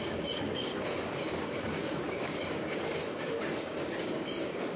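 New York City subway train running, heard from inside the car: a steady rumble and rattle with repeated clicks of the wheels over the rail joints, and a few short high squeaks.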